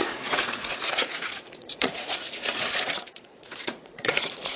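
Foil-wrapped baseball card packs and their cardboard blaster box being handled: the packs crinkle as they are taken out and stacked on a desk, in irregular bursts with a few sharp taps.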